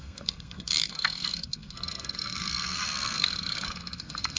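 Fishing reel clicking as a hooked bass is fought and reeled in, with a short rush of noise about a second in.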